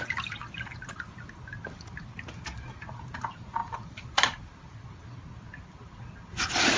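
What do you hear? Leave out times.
Garden hose spray nozzle spraying water onto a turtle's shell on a drain grate, in two long bursts, with water dripping through the grate in the pauses.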